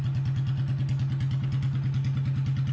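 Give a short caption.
Small engine of a miniature parade roadster idling steadily, with a rapid, even pulse.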